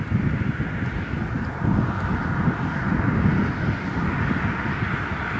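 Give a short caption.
Outdoor ambience: an uneven, low wind rumble on the microphone over a faint, steady background hum.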